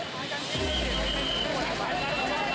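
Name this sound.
vehicle horn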